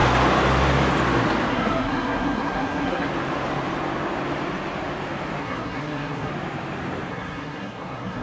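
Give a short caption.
Cars passing close by on a town street.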